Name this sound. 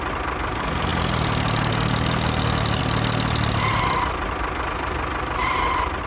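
tractor engine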